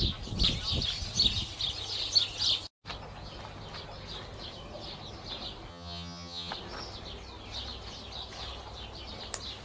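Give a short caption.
Small birds chirping over and over. In two stretches a steady high insect drone is also heard. The sound changes abruptly several times.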